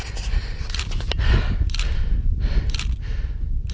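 Wind buffeting an outdoor microphone: a loud, uneven low rumble with hiss over it, and a few sharp clicks, one about a second in and one near the end.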